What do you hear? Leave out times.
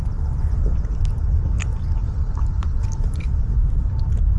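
Wind buffeting the microphone as a steady low rumble, with scattered small clicks and rustles from hands pulling fishing line in and handling a hooked sunfish.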